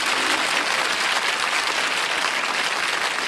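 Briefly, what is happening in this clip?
Studio audience applauding steadily, greeting the game-show host's entrance.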